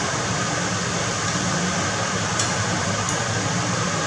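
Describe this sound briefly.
Scallops pan-searing in bubbling fat in a frying pan: a steady sizzle.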